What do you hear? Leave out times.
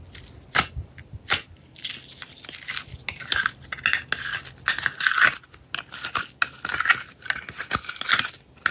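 Slime being poked and squeezed by fingers in its tray: a couple of sharp clicks.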